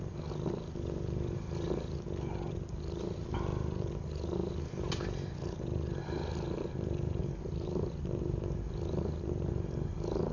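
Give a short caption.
Mother cat purring steadily while licking her newborn kitten clean just after giving birth, with soft repeated licking sounds over the purr.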